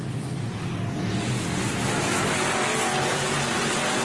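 Dirt-track sportmod race cars' V8 engines running, getting louder from about one and a half seconds in as the cars come past.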